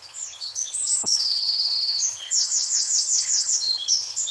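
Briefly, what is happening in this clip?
A small songbird singing.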